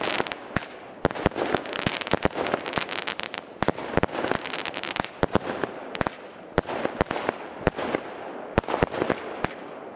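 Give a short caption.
Firework cake firing a long, rapid barrage: dense launch pops, hissing and crackling star bursts one after another.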